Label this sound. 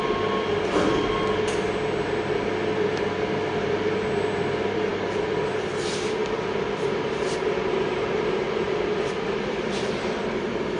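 machinery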